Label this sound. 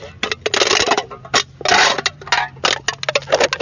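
crunching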